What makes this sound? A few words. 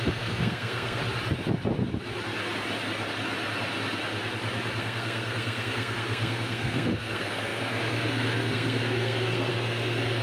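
flour mill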